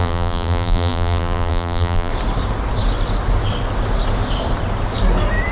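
Outdoor ambience: small birds chirping now and then over a steady low rumble, with a few faint clicks.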